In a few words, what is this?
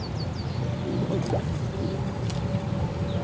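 birds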